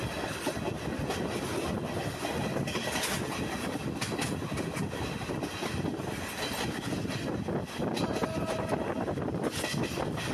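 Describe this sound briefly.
Moving passenger train heard from its open doorway: steady running noise of the wheels on the rails, with repeated clicks as they pass over rail joints.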